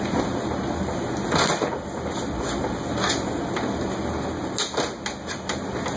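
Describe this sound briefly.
A puppy's paws and claws knocking and scraping on a flat-screen TV's plastic edge and screen. The sound is a run of sharp, irregular clicks and short scrapes, about seven in all.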